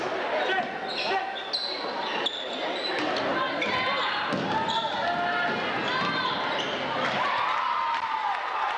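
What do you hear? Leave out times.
A basketball dribbling and bouncing on a hardwood gym floor during game play, with spectators' voices talking and calling out, echoing in a large gymnasium.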